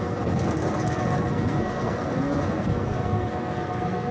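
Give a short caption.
A steady mechanical hum holding several fixed tones over a constant hiss.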